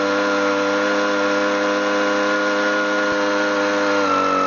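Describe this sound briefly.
Echo handheld leaf blower's two-stroke engine being pull-started: several rasping pulls of the recoil starter cord.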